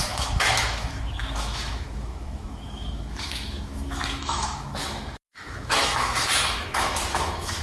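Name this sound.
footsteps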